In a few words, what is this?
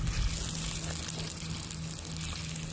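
cooking fire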